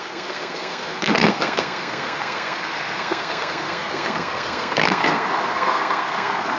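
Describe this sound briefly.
Bicycle rolling along a paved path, a steady hiss of tyre and wind noise.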